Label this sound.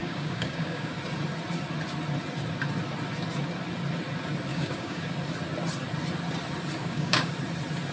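wok cooking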